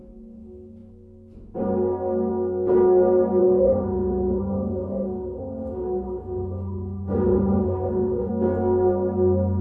Malines, Belgique - Mechelen big bell
The eight tons bell of the Mechelen cathedral, recorded solo in the tower. The bell comes from the bellfounder ALJ Van Aerschodt. It's called Salvator, and date is 1844.
Onder-Den-Toren, Mechelen, Belgium, 6 August 2014